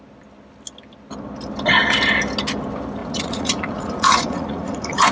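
A person chewing a mouthful of flaky-crusted buffalo chicken crunch roll, starting about a second in, with soft wet mouth sounds and a few sharp clicks.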